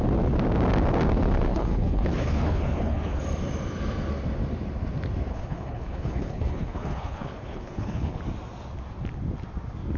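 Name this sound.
wind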